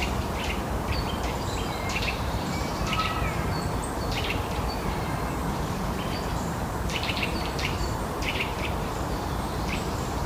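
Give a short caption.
Birds chirping faintly in woodland.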